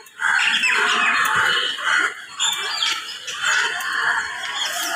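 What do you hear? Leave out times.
Birds chirping and calling in uneven bursts.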